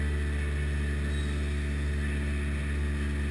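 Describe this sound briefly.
Sea Ray Sea Rayder jet boat's two-stroke engine running steadily under way.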